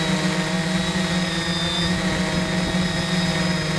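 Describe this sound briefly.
RC helicopter's motor and main rotor heard from a camera mounted on the helicopter: a steady whine over a strong low hum.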